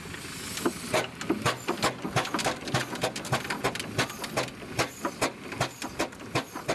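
Garrett single-cylinder steam traction engine working its winch under load, hauling in the wire rope. It chuffs in a steady, even beat of about three to four strokes a second.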